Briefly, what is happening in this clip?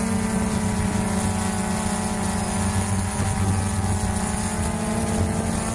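Hubsan H109S quadcopter's motors and propellers whining steadily, heard from the drone's own onboard camera.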